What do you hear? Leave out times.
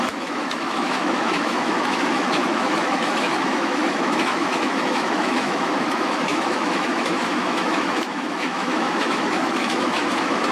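Hino container truck's diesel engine working hard under load as the truck climbs a steep, wet grade.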